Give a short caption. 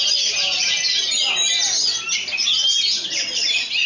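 Oriental magpie-robin (kacer) singing: a fast, unbroken stream of varied high chirps, trills and short whistled glides.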